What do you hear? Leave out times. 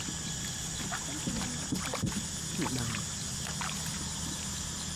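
Bare feet wading and splashing through shallow muddy water in a flooded grassy field, with a few short sharp splashes.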